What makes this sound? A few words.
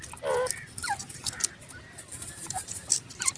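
francolin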